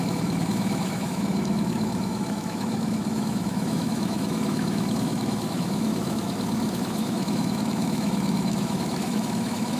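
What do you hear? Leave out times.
Small outboard motor running steadily at low speed, with an even, unchanging hum.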